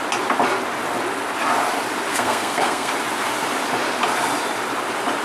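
Spatula stirring a kadhai of sticky, syrup-soaked motichoor boondi, a scraping sound over a steady soft hiss with a few light knocks against the pan. The boondi is drawing in the sugar syrup and starting to dry.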